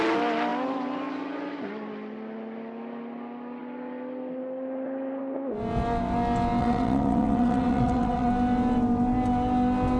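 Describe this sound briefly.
Built Audi TT RS's turbocharged five-cylinder engine heard from inside the cabin. It cruises at rolling speed.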